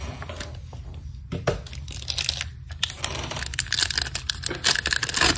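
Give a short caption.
A MetaZoo Wilderness booster pack wrapper being torn open by hand and crinkled as the cards are pulled out.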